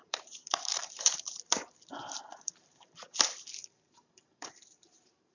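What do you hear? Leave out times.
A trading-card pack's wrapper being opened and handled: irregular crinkling and rustling with a few sharp snaps.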